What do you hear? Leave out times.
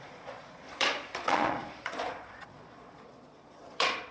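Flatground skateboard tricks on a smooth hard floor: sharp tail pops.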